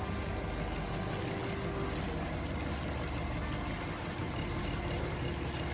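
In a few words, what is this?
boat engine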